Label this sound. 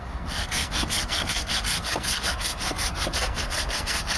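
hand saw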